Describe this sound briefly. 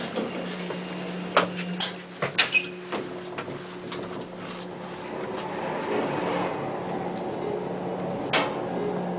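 Otis traction elevator car from inside.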